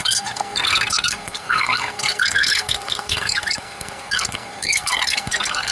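Film dialogue played fast-forward: several voices sped up and pitched high into rapid chattering in short bursts, with a brief pause a little past the middle.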